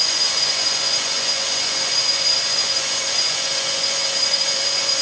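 Dust extractor (shop vacuum) running steadily, drawing air through the hose of a hand sanding block: an even hiss with a thin, constant high whine.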